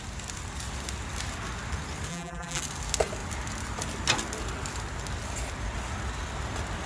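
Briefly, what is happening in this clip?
Tomahawk steak sizzling on grill grates.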